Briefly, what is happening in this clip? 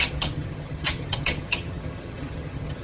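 Irregular mechanical clicking from the Bang & Olufsen Beocord 2000 De Luxe reel-to-reel tape transport as its fast-forward control is worked.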